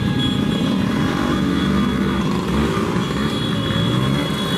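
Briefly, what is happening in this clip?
A stream of Vespa and Lambretta scooters riding past one after another, their small engines running continuously, each rising and falling in pitch as it passes.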